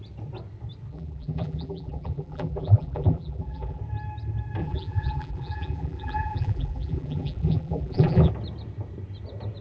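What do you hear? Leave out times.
Two-day-old chicks peeping continuously, a stream of short high chirps. A few sharp knocks stand out.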